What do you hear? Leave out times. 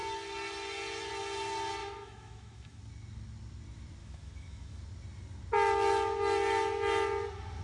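Amtrak GE Genesis passenger locomotive's air horn sounding a chord of several notes as the train approaches.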